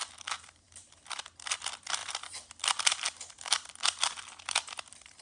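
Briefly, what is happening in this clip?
Original Rubik's brand 3x3 cube being turned quickly by hand: its plastic layers clack and click in a fast, irregular run of sharp clicks.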